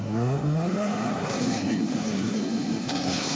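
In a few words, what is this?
car engine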